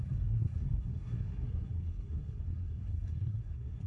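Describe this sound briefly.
Steady low rumble of a car driving, heard from inside the cabin, with the tyres running on a wet, slushy road.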